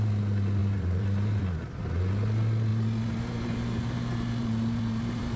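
Hero Honda 100cc four-stroke single-cylinder motorcycle engine running steadily as it drives a homemade boat, with water churning and splashing behind. About two seconds in, the revs dip briefly and then pick back up.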